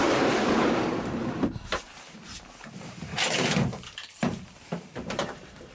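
Gear being handled in a pickup truck bed: a long scraping slide at the start, then a series of separate knocks and thumps against the truck bed and its edge.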